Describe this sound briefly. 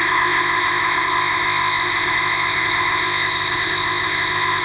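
Radio-controlled helicopter's powertrain and rotor heard close up from on board, a loud steady whine that holds one pitch throughout.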